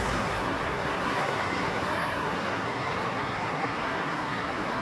Sound effects > Vehicles
AMBPubl Cinematis FieldRecording TunnelAmbience Close
A deep, reverberant tunnel ambience dominated by heavy traffic rumble and passing vehicle lows. Recorded with a Zoom H1. --- The big Year-End Holiday discount is here. Get my entire discography at 90% off. Enjoy — and have fun!
ambience, car, cars, city, environmental, field-recording, low-end, passing, reverberant, rumble, traffic, tunnel, urban, vehicles